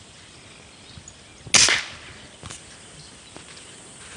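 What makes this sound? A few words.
air rifle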